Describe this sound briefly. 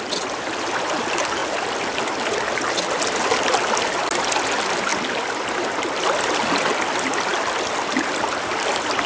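A river running over stones, a steady rushing of water.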